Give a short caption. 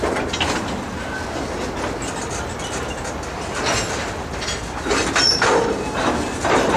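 Freight train cars rolling past: a steady rumble of steel wheels on rail with repeated clacks and clanks as the wheels cross rail joints, and a couple of brief high wheel squeals.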